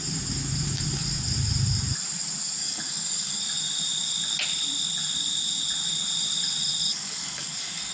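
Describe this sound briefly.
Crickets and other insects chirring steadily.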